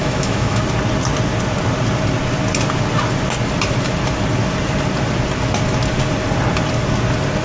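Eel fillet sizzling under an overhead broiler, fat spitting in scattered sharp pops and crackles, the loudest about three seconds in, over a steady hum.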